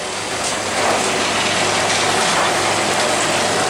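A vehicle engine idling: a steady low hum under an even hiss that does not change.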